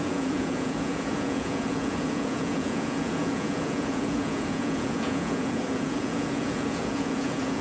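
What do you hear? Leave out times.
Steady machine hum, unchanging throughout.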